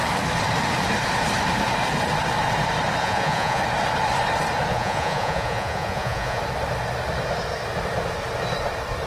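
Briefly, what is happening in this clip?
Freight train of Taki 1000 tank wagons rolling past, its wheels running on the rails.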